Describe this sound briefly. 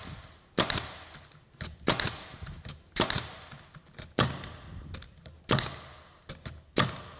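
Ridgid 18-gauge pneumatic brad nailer firing nails into a wooden beam.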